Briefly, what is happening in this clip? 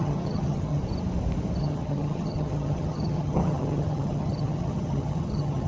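Outdoor background noise.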